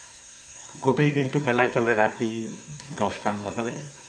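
A man speaking Assamese from about a second in, over a steady chorus of crickets chirping in a fast, even pulse.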